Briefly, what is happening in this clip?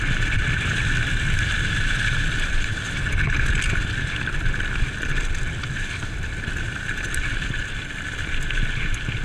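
Giant full-suspension 27.5-inch mountain bike riding fast down a dirt trail: a steady rolling rattle of tyres and frame over the ground, mixed with wind on the microphone, and a few sharp knocks as it hits bumps.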